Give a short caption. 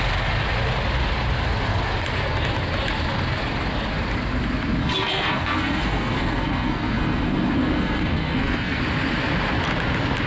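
Steady street traffic noise from congested cars, vans and jeepneys, with a constant low engine rumble.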